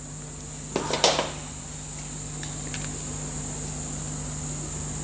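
Small metal handling sounds as a pin is worked out of a cast iron piston by hand: one brief scraping clink about half a second in, then a few faint ticks. Underneath runs a steady high-pitched tone and a low hum.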